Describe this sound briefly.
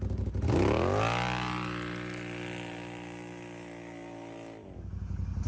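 Can-Am Renegade ATV's V-twin engine through a Big Gun EVO U Series exhaust: idling with a rapid, even pulse.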